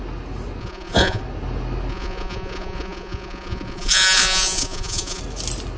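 Uncooked rice grains poured from a small measuring cup into a stainless steel bowl: a loud rattling rush lasting under a second, followed by a few light ticks of the last grains. A single sharp clink comes about a second in.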